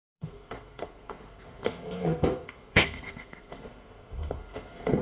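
A cat making a few short vocal sounds, among scattered sharp knocks and rustles of cardboard, with one loud knock about three seconds in.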